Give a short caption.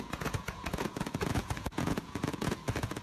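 Aerial fireworks bursting overhead: a dense run of bangs and crackles with no letup, and a steady high whistle running through it.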